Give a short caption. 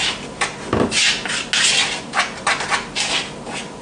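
Mixing spoon stirring flour, baking powder and salt in a bowl.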